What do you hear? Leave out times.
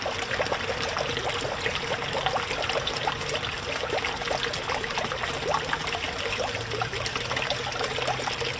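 Small pond fountain splashing and trickling steadily onto the water surface, a continuous patter of little drops.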